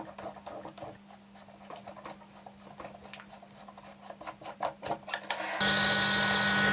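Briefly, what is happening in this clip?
Small metal lathe turning a brass rod.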